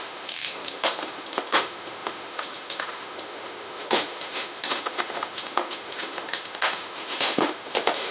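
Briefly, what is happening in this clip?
Hands handling and opening a taped cardboard box: irregular taps, knocks and rustling scrapes of cardboard, with a cutting tool working at the tape seal.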